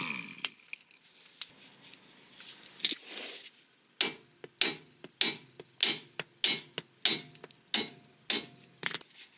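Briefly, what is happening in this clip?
Work on a car's track rod end.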